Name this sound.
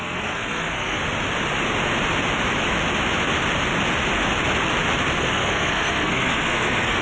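waterfall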